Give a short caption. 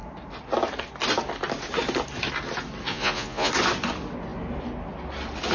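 Small scissors cutting and scraping at the tape of a cardboard box, with cardboard rustling and tearing in short, irregular rasps and clicks.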